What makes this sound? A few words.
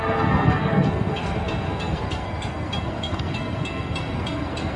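train horn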